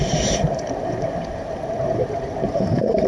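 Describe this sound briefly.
Scuba diver breathing through a regulator underwater.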